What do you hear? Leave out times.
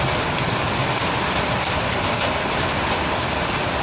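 Heavy thunderstorm rain pouring steadily.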